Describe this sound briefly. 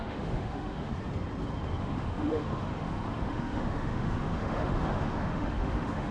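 Busy city street ambience.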